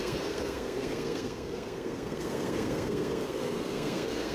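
Sea surf washing against the shore, mixed with wind buffeting the microphone: a loud, steady rush with no distinct events.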